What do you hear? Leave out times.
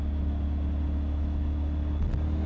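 Triumph Tiger 850 Sport's three-cylinder engine pulling hard through the gears, its pitch climbing under throttle and dropping back several times as it shifts and rolls off.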